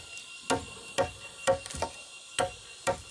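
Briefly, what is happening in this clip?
Steel chisel blade chopping into a squared log beam by hand to smooth its surface.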